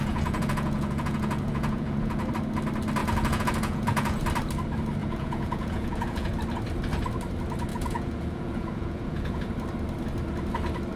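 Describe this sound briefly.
MAN NÜ283 city bus heard from inside the passenger cabin while under way: a steady diesel engine drone with the bodywork and fittings rattling.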